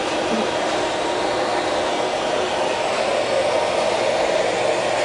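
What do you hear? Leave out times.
A steady, unchanging mechanical hum with a whooshing hiss, as from a running fan or blower motor.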